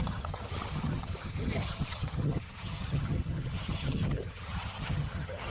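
Dry tallgrass brushing and crackling against someone walking through it, with wind buffeting the microphone in irregular low rumbles.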